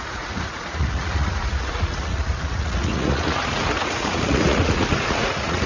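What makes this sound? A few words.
rain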